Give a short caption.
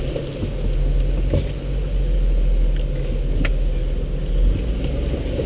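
Jeep crawling along a rough, rocky dirt trail: a steady low engine and drivetrain rumble, with scattered sharp knocks and rattles as the vehicle rides over the stony track.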